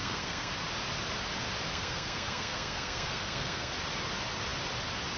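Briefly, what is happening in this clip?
Steady rushing of a creek and small waterfalls tumbling through a rock gorge.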